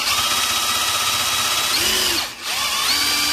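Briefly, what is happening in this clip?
Electric drill with a 1/8 inch bit boring out the centre of a rivet: the motor whines steadily, its pitch stepping up and down as the trigger is eased.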